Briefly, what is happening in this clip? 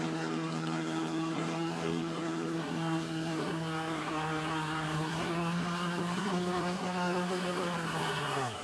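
V8 muscle car doing a burnout: the engine is held at high, steady revs with the rear tyres spinning.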